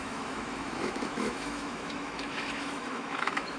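Glossy pages of a hardcover booklet being turned and handled: a sharp paper tap just after the start, then a few light clicks and rustles, with a short cluster of them near the end.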